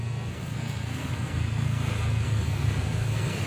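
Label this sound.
traffic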